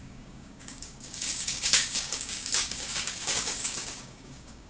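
A foil trading-card pack wrapper crinkling and crackling in the hands while it is handled and opened, for about three seconds, then stopping.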